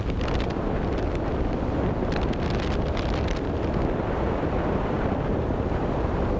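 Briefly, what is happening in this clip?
Loud, steady rush of freefall wind buffeting a skydiver's helmet-mounted camera microphone.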